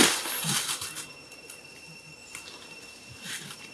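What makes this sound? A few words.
insects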